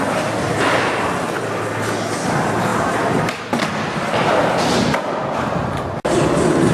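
Skateboard wheels rolling on a smooth concrete floor, with knocks and thuds of the board against a ledge and the floor, echoing in a large indoor hall. The sound cuts out briefly about two-thirds of the way in.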